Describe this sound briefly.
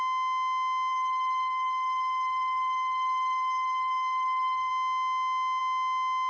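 Television line-up test tone broadcast with the TRT 3 test card: a single unbroken steady beep held at one pitch and level.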